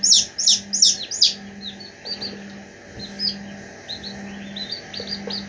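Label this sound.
chick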